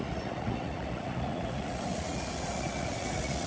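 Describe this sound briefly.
Vossloh Euro 4000 diesel-electric locomotive with its EMD two-stroke V16 diesel running, hauling container wagons slowly past, with thin squealing from the wheels on the station's curves and switches.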